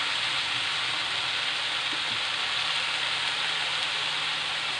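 Cabbage, carrots and green beans sizzling steadily in a hot wok, an even hiss with a faint low hum underneath.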